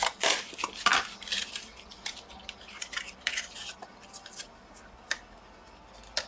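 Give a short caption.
Gloved hands handling laptop parts while disconnecting the battery.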